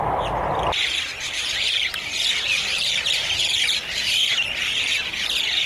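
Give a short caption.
A flock of crested mynas calling and chattering, with many short, overlapping calls.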